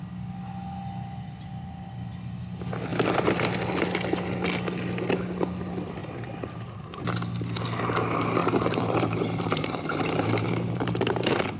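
Small wheels of a dolly crunching and rattling over dirt and grit as it is towed, starting about two and a half seconds in, over a faint steady low hum.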